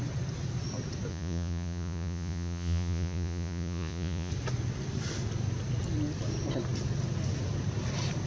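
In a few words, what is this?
engine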